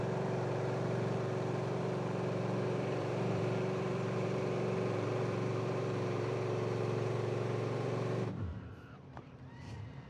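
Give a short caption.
Square-body Chevrolet pickup's engine running hard under full load, pulling a weight-transfer sled.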